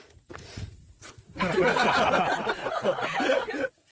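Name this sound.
laughter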